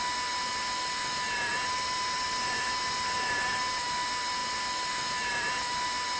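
Dental implant drill on a surgical handpiece, a 3.9 mm diameter drill, spinning as it cuts an implant site into a training jaw model. It makes a steady high whine that cuts in abruptly, with a slight dip in pitch about every two seconds as the drill takes load.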